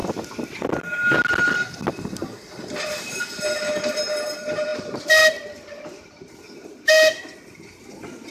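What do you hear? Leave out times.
Open-air 1934 English Electric Blackpool tram running on rails.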